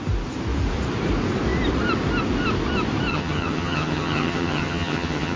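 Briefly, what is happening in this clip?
Ocean surf washing and breaking on the shore.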